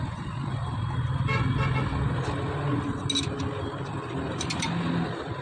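A motor vehicle engine running, swelling about halfway through and then easing off. A few sharp metallic clinks of a spanner on the rocker-arm nuts come through over it.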